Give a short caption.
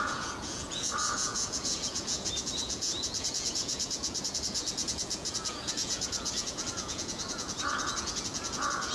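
Female bull-headed shrike giving harsh alarm calls in short runs.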